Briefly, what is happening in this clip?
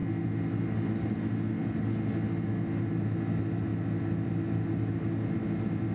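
Steady cabin noise inside a Boeing 747-400 in flight: an even low drone from its four turbofan engines and the airflow, with a thin high whine above it.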